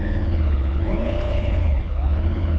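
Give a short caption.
Triumph Tiger 1200 Rally Pro's three-cylinder engine revving as the heavy adventure bike pulls away over loose rocky ground.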